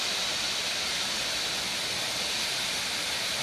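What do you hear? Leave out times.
Steam locomotive standing at a platform, letting off a loud, steady hiss of steam.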